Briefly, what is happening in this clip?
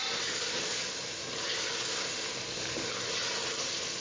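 Black chickpeas and masala sizzling in oil in a pressure cooker.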